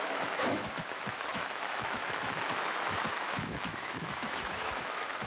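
Heavy rain falling on a pop-up canopy tent and wet pavement: a steady dense hiss made of many small, close-spaced drop taps.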